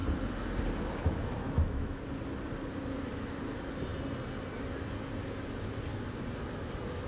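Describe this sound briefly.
City street traffic noise.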